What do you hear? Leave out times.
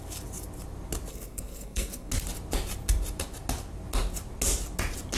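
Hands pressing and folding soft, tacky bread dough on a silicone baking mat.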